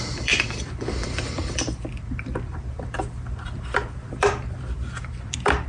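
Handling of plastic cable connectors while a Starlink Ethernet adapter is plugged into the router: a handful of separate sharp clicks and light rustles of the cables.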